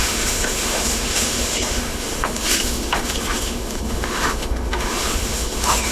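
Wooden spatula stirring and scraping a beaten egg-and-milk omelette mixture in a frying pan while it sizzles faintly. There are two brief louder scrapes, about two and two and a half seconds in.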